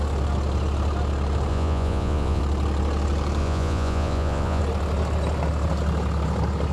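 Deutz-Fahr tractor's diesel engine running steadily while tilling, a constant low drone.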